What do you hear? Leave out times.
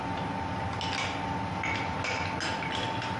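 Irregular metal clinks and scrapes of an adjustable wrench and steel nuts on the flange bolts of a rubber pipe expansion joint, as the nuts are run down to take up the slack before tightening. A steady high hum runs underneath.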